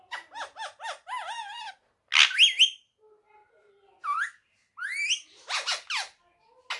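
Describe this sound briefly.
Indian ringneck parrot talking in mimicked speech-like chatter, mixed with short whistles.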